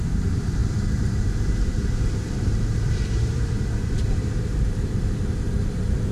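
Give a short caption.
Jeep Wrangler JL Rubicon engine running steadily with a low rumble.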